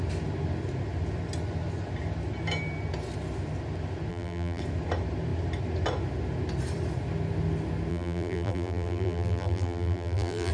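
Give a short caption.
Chef's knife cutting vegetables on a wooden cutting board.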